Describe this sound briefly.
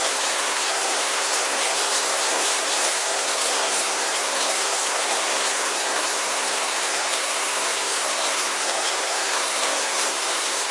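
Heavy rain falling steadily: a dense, even hiss of rain on surfaces, flecked with the ticks of individual drops.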